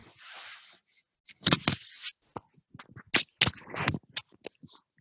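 A person shifting position on a yoga mat: first a soft rustle of clothing, then a run of short scrapes and knocks.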